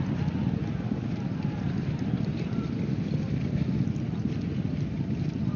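Racecourse ambience: a steady low rumble with the hoofbeats of racehorses galloping and slowing on turf after the finish.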